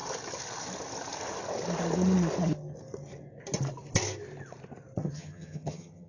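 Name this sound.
pouring water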